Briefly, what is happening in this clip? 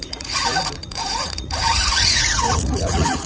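Fishing reel's drag giving line as a hooked redfish makes a fast run.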